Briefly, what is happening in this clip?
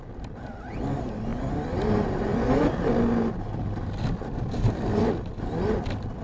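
Arrma Mojave 6S RC truck's brushless electric motor and drivetrain whining, the pitch rising and falling again and again with the throttle, over the rattle and rumble of the chassis on rough ground.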